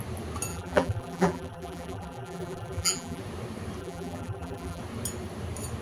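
A metal spoon clinking and knocking against a small glass bowl about six times while a sauce mix is stirred. The two loudest knocks come about a second in, over a steady low hum.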